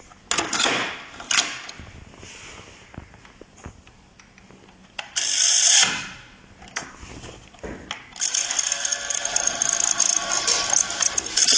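Toshiba PC 5847F cassette deck's tape transport clicking as its keys are pressed. From about eight and a half seconds in, a continuous run of small rapid clicks follows as the tape winds at speed.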